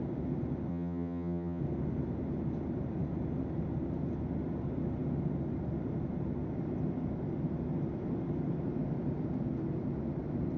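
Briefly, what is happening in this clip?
Steady jet airliner cabin noise in flight: the low drone of engines and airflow heard from a window seat.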